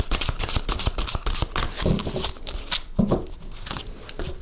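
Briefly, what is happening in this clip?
An oracle card deck being shuffled by hand.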